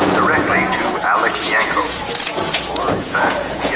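Indistinct chatter of many children's voices overlapping, with a few sharp knocks among it.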